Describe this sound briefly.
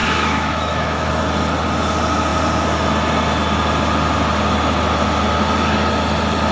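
Heavy diesel engines of a motor grader and a Caterpillar bulldozer running steadily at low revs.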